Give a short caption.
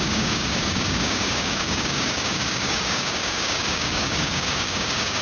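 Steady rain hissing.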